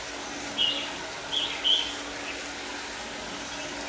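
Red-whiskered bulbuls calling: a few short, high chirps in the first two seconds.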